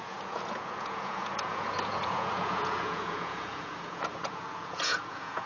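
Light metallic clicks from a bolt and a fuel pressure regulator being handled against a steel mounting bracket, with a short louder scrape about four and a half seconds in. Behind them a steady vehicle-like hum swells and fades over several seconds, like a car passing.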